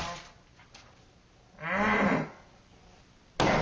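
A man's long, low moan of disappointment about two seconds in, followed near the end by a short, sharp noisy burst.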